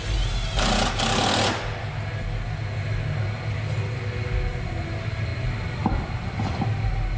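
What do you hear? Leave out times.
Pneumatic impact wrench running a front wheel's lug nuts on, in short rattling bursts.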